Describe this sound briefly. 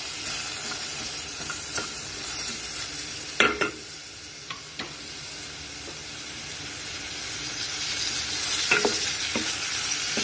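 Ground meat and sliced onions sizzling in a stainless steel pot as a spatula stirs and scrapes them, with a few knocks of the spatula against the pot.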